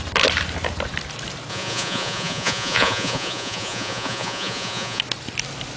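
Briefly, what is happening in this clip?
Horns cracking together as two horned goats butt heads: three sharp knocks.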